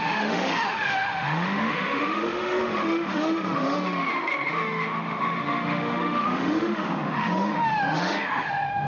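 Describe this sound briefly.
Fourth-generation Pontiac Firebird doing donuts: the engine is held at high revs, rising and falling again and again, while the spinning rear tyres squeal steadily.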